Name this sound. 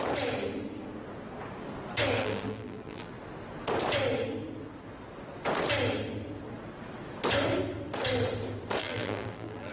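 drum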